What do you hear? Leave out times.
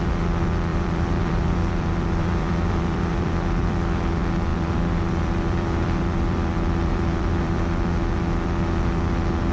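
Quicksilver Sport 2S ultralight aircraft's engine running at a constant speed, a steady drone with no change in pitch.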